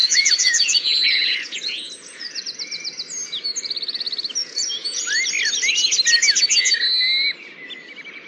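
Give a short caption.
Several songbirds singing together: overlapping high chirps and fast rattling trills, with a faint hiss of background noise underneath.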